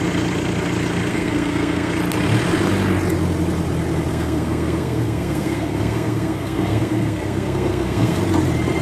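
An engine running steadily with a low hum, its pitch shifting slightly about two and a half seconds in.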